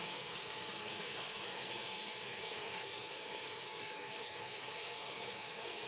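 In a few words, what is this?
electric motor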